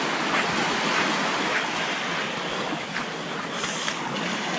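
Small surf waves breaking and washing over sand at the water's edge: a steady hiss of moving water.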